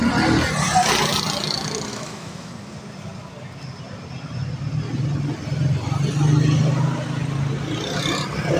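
Street traffic noise: vehicle engines running, with people's voices. A vehicle passes loudly a second or two in, and a steady engine hum runs through the second half.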